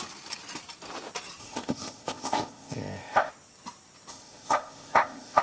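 Scattered light clicks and knocks from handling parts and moving about under a car, about eight over the span, with a short grunt a little past halfway.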